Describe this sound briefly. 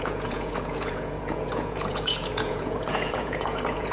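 Almond milk pouring from a carton into a plastic bowl of protein powder: a faint stream with many small splashes and bubbling drips. A steady low hum runs underneath.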